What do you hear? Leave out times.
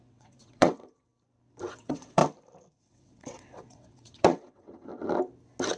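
Plastic water bottles being flipped and landing on a wooden table.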